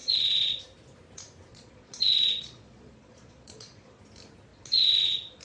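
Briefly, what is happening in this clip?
Female prinia (prenjak) giving its rapid 'ngetir' trilling call, the female's call that draws males.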